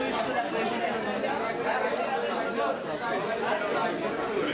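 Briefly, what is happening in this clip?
Background chatter of many people talking at once, a steady hubbub of overlapping voices.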